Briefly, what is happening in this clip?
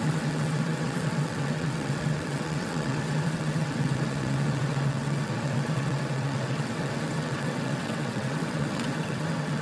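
Steady engine and rushing-air noise heard inside an airliner's cabin during landing and rollout on the runway, with a constant low hum underneath.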